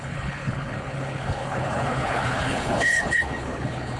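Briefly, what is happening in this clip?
Manx Electric Railway crossbench tram car 33 and its trailer approaching and passing close: a low rumble of motors and wheels that grows louder.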